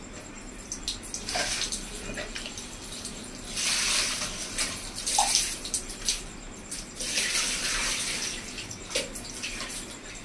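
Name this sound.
water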